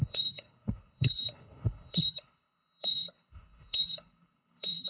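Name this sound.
patient monitor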